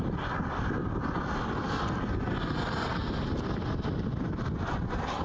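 Wind buffeting the phone's microphone in a steady rumble, over the running sound of a large radio-controlled Mi-24 Hind scale model helicopter flying overhead.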